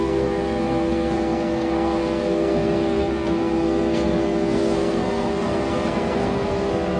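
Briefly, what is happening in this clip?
Hydraulic excavator running under load, heard from inside its cab: a steady engine rumble with a held multi-tone whine as the boom swings and the bucket works, and a few faint clicks.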